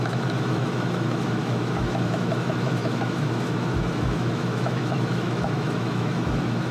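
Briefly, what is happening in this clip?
Steady hum and hiss of background noise, with faint quick ticking of a small plastic whisk stirring oil in a plastic cup in patches.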